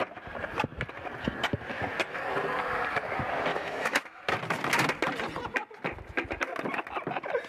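Skateboard wheels rolling over smooth concrete, with a sharp clack of the board about four seconds in as the skater pops over a traffic cone. Around six seconds come a slam and the board clattering as he falls.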